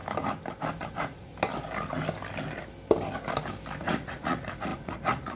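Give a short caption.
A masher being worked back and forth in a stone pot, churning cooked greens with dal. Quick, rapid rubbing and scraping strokes, with a few sharper knocks against the pot.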